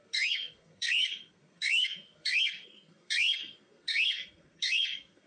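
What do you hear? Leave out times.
Cockatiel singing.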